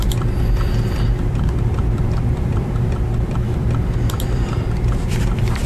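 Typing on a computer keyboard: soft, fairly even key clicks with a few sharper clicks, over a faint steady hum.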